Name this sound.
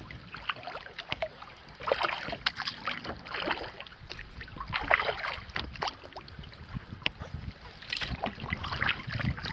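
kayak paddle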